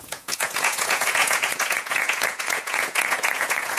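Audience applauding, many people clapping at once; the applause starts about half a second in and carries on steadily.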